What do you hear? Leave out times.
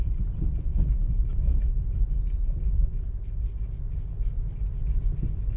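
Jeep ZJ Grand Cherokee heard from inside the cabin as it crawls over a rough dirt and gravel trail: a steady low rumble of engine and tyres with small jolts from the bumps.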